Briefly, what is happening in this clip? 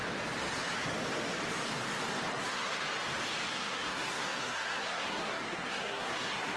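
Ice hockey skate blades scraping and carving on the ice during play, heard as a loud, steady hiss.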